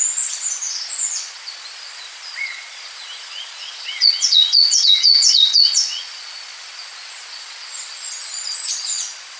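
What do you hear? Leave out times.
A small songbird singing.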